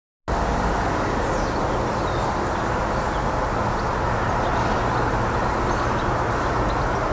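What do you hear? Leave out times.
Pullman coaching stock passing at speed on plain line: a steady rumble and rush of wheels on rail. After a cut, a diesel locomotive is heard working in the distance with a steady engine drone: a Class 67 with its two-stroke V12, approaching under power with exhaust smoke showing.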